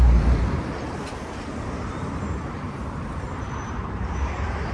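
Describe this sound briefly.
Street traffic noise beside a city road, steady throughout.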